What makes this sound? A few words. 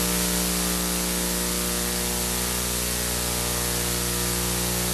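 tape hiss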